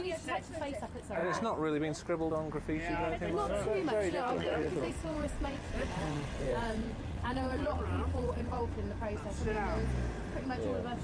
Efford Walk Two: More on Crazy Glue group mural - More on Crazy Glue group mural